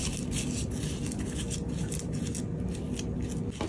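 A wooden spoon mixing softened butter with crushed seaweed and sesame seeds in a glass bowl, giving soft scraping and small clicks against the glass, with a sharper knock just before the end. A faint steady hum lies underneath.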